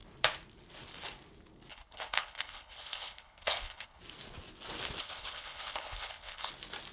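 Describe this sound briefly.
Plastic bubble wrap crinkling and rustling as it is handled and slit open with a craft knife, with irregular sharp crackles.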